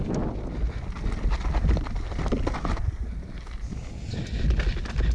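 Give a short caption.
Wind buffeting a GoPro's microphone during a fast mountain-bike descent, over mountain-bike tyres crunching on a loose dirt and gravel trail, with frequent short rattles and knocks from the bike over bumps.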